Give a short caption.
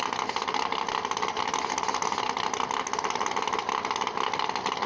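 Engine of a nitrous-boosted 2016 Camaro Radial vs. the World drag car idling at the starting line: a steady, rapid crackling run of exhaust pulses, with faint voices mixed in.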